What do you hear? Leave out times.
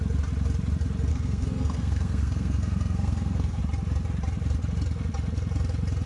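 Renault F4RT 2.0-litre turbo four-cylinder, swapped into a Twingo GT, idling steadily with no exhaust fitted, warming up for the first time. The engine is not yet mapped and runs on the Twingo GT's ECU.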